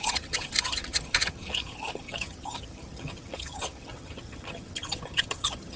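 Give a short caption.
Close-miked biting and chewing of breaded chicken pieces dipped in sauce.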